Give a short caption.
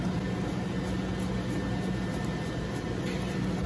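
Chef's knife chopping garlic on a plastic cutting board.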